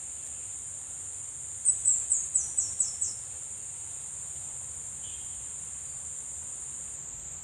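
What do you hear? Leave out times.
Steady high-pitched drone of insects in swampy undergrowth.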